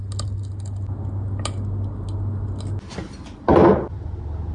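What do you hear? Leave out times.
Glass jar and kitchenware being handled.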